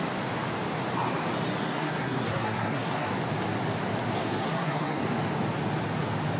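Steady chorus of crickets and other insects, a continuous high trill, over a faint even hiss.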